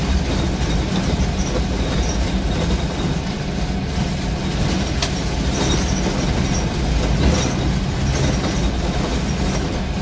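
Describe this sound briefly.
Steady running noise heard inside a bus cabin while driving: the engine's low drone mixed with tyres rolling over a packed-snow road, with a couple of faint clicks.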